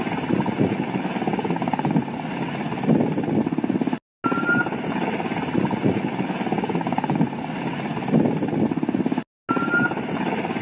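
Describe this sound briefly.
UH-60 Black Hawk-type helicopter running close by, its rotor and turbine making a steady, loud rushing noise.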